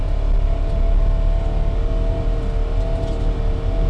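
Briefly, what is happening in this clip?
Side-by-side utility vehicle driving over rough ground, heard from inside its cab: a loud, steady engine drone over a deep rumble.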